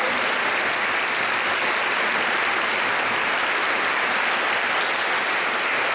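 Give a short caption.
Audience applause that breaks out at once and stays steady and loud throughout.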